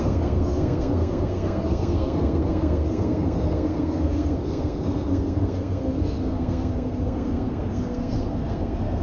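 Inside an MTR metro train slowing into a station: a steady low rumble of wheels and running gear, with a motor tone that falls in pitch as the train brakes.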